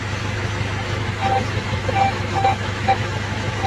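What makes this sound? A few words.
metal detector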